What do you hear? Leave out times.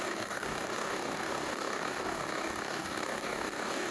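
Bernina electric sewing machine running steadily at speed, stitching along a strip of fabric.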